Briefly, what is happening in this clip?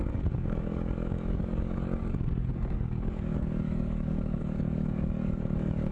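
Sport motorcycle's engine running while being ridden at road speed, its pitch shifting up and down several times with the throttle.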